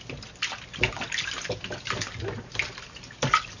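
Water sloshing and splashing in a plastic basin as a soft-bodied doll is washed by hand under the water, in irregular small splashes.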